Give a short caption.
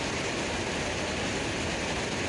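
Swollen brook in flood rushing and churning, a steady, loud rush of water.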